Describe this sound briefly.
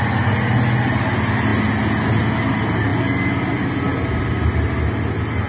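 Diesel engine of a Hino 500 Euro 4 box truck running under load as it passes close by, with tyre and road noise.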